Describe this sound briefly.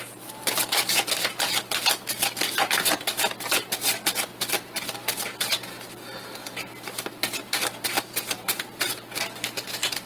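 A deck of tarot cards being shuffled by hand: rapid clicking and snapping of cards in several bursts with short lulls between.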